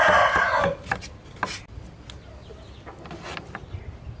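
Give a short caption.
Kitchen knife slicing cucumber on a wooden cutting board.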